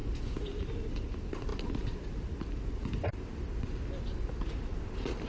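Tennis rally on a hard court: sharp pops of rackets striking the ball and the ball bouncing, the loudest strikes about three and five seconds in, with fainter hits and bounces between, over a steady low hum.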